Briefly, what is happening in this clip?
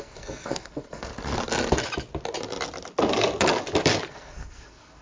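Knocks and clatter of a white deck railing section being handled and carried.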